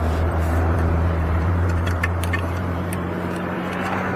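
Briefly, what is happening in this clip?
A vehicle engine running steadily in the background.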